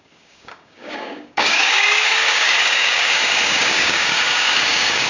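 An Evolution R210SMS+ 210 mm sliding mitre saw is switched on about a second in, starting suddenly, and runs at speed with a steady whine and rush.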